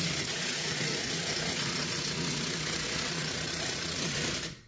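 Kobalt 24-volt brushless cordless impact wrench hammering loudly and continuously as it runs lug nuts down on a truck wheel, stopping just before the end.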